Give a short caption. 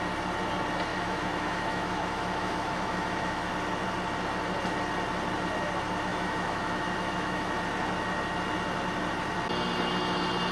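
Steady drone of engine-driven machinery running, with several steady hum tones over an even noise.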